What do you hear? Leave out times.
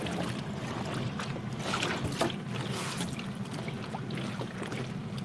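Water trickling and splashing with many small drips, over a steady low hum.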